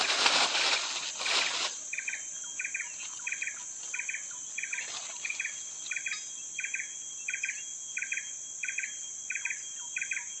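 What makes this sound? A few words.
insects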